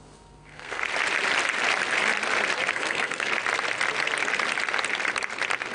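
Large concert audience applauding, a dense, even clapping that swells in about a second in and holds steady. A piano begins playing just at the end.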